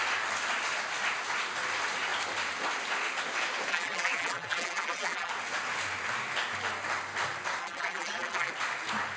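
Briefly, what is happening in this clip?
Audience applauding, a steady mass of hand claps that keeps going without letting up.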